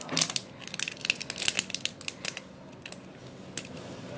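Foil Pokémon booster pack wrapper crinkling and crackling in the hands as it is worked open: a run of irregular sharp crackles, thinning out about halfway through.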